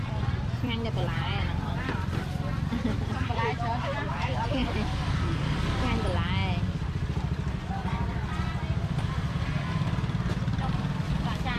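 A motorbike engine idles close by with a steady low drone, under people chattering.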